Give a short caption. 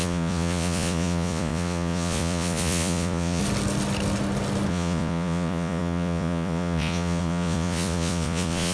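Bubble wrap crinkling and rustling in irregular crackles as motor faders are unwrapped by hand, over a steady low hum.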